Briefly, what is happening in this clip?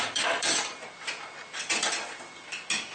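A domestic cat chattering at prey it is watching.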